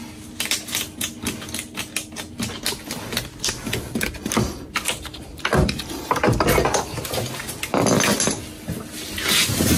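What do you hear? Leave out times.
Roddie R8 pipe bursting machine pulling its steel cable.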